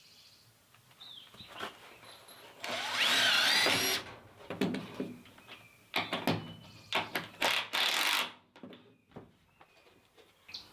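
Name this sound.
cordless drill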